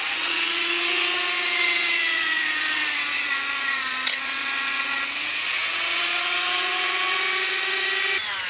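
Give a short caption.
Dremel rotary tool spinning a wire brush against a cast aluminum skull to polish it: a continuous motor whine whose pitch wavers up and down, over the hissing scrape of the wire bristles on the metal.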